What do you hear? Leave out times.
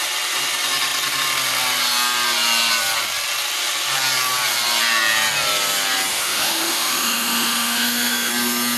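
Small cordless grinder with a cutting disc slicing through the side of a plastic oil container: the motor's whine with the disc rasping through the plastic.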